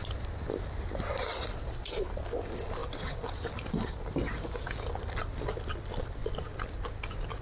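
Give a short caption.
Close-up chewing and mouth sounds of someone eating rice, fried fish and sambal by hand, with scattered small clicks and crunches, over a steady low hum.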